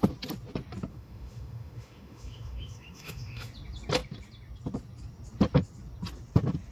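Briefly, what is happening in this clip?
Scattered knocks and taps of 2x4 lumber boards being handled and set down on a plywood work table, with birds chirping in the background.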